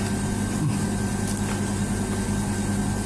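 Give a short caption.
Steady low hum of room background noise.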